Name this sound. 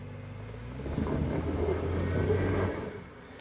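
SUV engine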